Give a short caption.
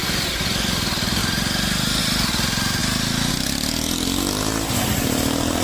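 Jawa 42 motorcycle engine running as the bike pulls away on a test ride.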